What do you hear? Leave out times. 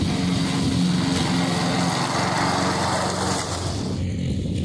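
Honda gasoline push mower's engine running steadily while cutting grass.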